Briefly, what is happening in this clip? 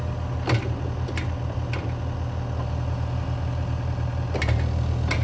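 Yanmar mini excavator's diesel engine running steadily while it drives up the ramps onto a trailer deck.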